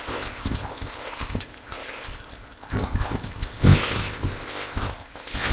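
Wind buffeting the microphone in uneven gusts, with the strongest gust near the end.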